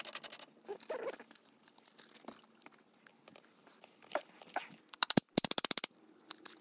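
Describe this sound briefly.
Handling noise from assembling a dump cart by hand.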